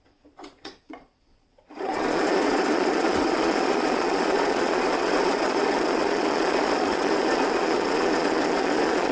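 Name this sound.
sewing machine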